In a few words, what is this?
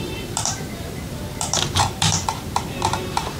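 computer mouse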